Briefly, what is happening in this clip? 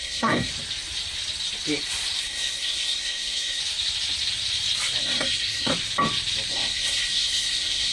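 Pieces of pork frying in oil in a wok, a steady sizzle that grows louder, with a few sharp knocks along the way.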